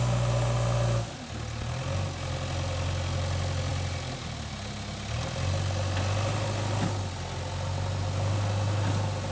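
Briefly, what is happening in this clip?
JCB backhoe loader's diesel engine running under load as its front bucket pushes soil, the engine note rising and falling.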